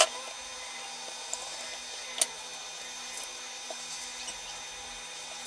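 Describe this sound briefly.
Light clicks of metal tweezers being handled and set down on a plastic card.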